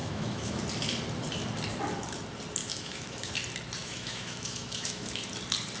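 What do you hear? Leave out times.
A quiet pause in a church filled with scattered small crinkles and clicks as the congregation handles and eats communion crackers.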